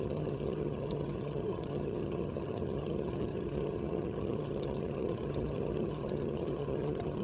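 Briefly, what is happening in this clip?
Steady rushing wind and road noise on the microphone of a handlebar-mounted action camera on a road bike riding at about 19 km/h.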